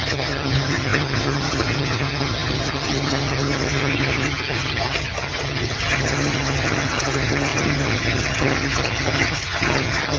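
Bath tap running into a filling bathtub, water pouring and splashing steadily.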